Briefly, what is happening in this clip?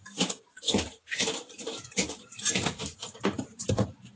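Water flicked by hand onto the plastic lining of an empty refrigerator.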